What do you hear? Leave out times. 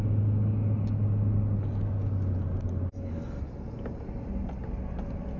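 Car engine and road noise heard from inside the cabin while driving.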